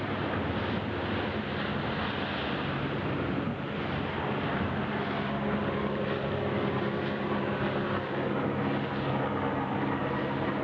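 Motorboat engine running steadily under way, with the rush of water and wind noise over it.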